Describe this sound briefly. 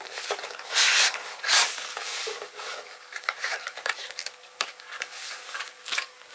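Clear plastic shrink-wrap crinkling and tearing in bursts as hands peel it off a cardboard box, with quieter stretches of the box being handled in between.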